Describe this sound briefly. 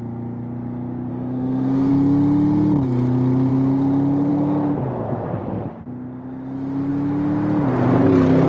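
Audi RS7 Sportback Performance's 4.0-litre twin-turbo V8 accelerating hard through the gears.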